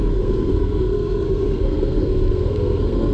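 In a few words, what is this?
boat engine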